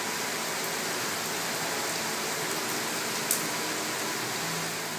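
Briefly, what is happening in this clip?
Steady heavy rain falling, an even hiss.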